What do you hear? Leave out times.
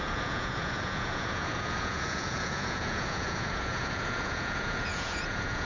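Onboard audio from a Bixler 2 RC plane in flight: steady wind rush over the camera microphone with the whine of its electric motor and propeller.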